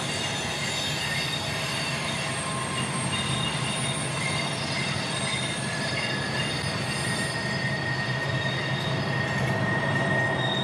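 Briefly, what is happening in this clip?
Wheels of open-top trash cars on a passing freight train squealing on a sharp curve. Several steady high-pitched squeals come and go over a constant low rumble of wheels on rail.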